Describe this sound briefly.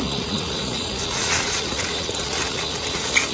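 A tortoiseshell cat eating dry kibble and wet cat food close to the microphone: scattered small crunching clicks of chewing over a steady background hiss.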